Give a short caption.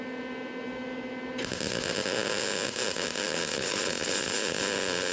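A steady hum.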